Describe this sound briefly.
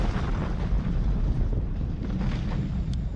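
Loud, continuous deep rumbling of rockfall and a pyroclastic flow (awan panas guguran) pouring down the flank of Mount Merapi.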